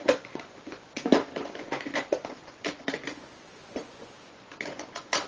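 Small cosmetic items and packaging being rummaged through and handled: irregular clicks, taps and knocks, with a louder knock near the end.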